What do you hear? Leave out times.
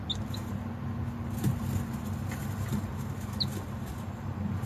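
Hatching chick peeping faintly from inside its broken eggshell.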